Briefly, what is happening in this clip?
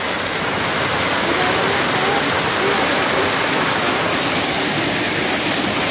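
Small waterfall tumbling down a series of rock steps, giving a steady rush of water.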